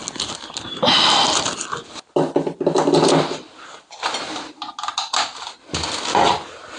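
Handling sounds of a cordless tool battery and its plug-in charger: knocks, scrapes and clatter of plastic on a hard worktop as the charger plug goes into a wall socket. They come in several short, separate bursts, the loudest about halfway through.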